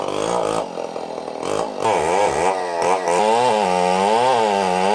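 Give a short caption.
Large two-stroke chainsaw ripping lengthwise along a big log to cut a beam, running under load with its engine note rising and falling in a steady rhythm.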